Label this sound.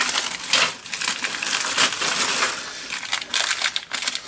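plastic bag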